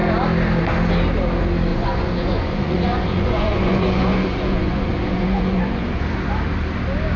鎮安宮, 頭城鎮竹安里 - In the temple plaza
In the temple plaza, Traffic Sound, Children are playing basketball
Sony PCM D50+ Soundman OKM II